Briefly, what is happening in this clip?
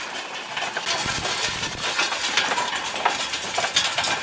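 Loaded wooden handcart rolling along a dirt trail, its spoked wheels and load rattling with frequent clicks and knocks, along with the footsteps of the people pulling it.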